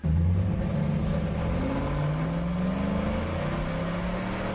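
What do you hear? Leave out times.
Exhaust of a 2024 Chevrolet Silverado ZR2's 6.2-litre V8, heard through 4-inch aftermarket exhaust tips.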